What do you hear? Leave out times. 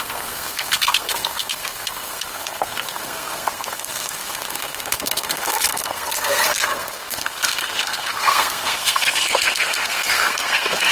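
Worksite sound of firewood being stacked, played back about twenty times faster than real time: a dense, uneven run of quick wooden clacks and knocks mixed with squeaky, chirping snatches of sound.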